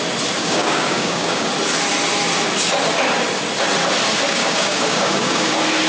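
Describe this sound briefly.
Akira-Seiki RMV700 vertical machining center running behind its enclosure, with coolant spraying and a steady machine hum broken by occasional sharp clicks and knocks.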